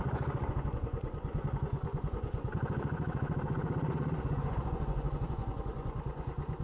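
Motorcycle engine idling with a steady, even pulsing beat. It gets a little louder about three seconds in.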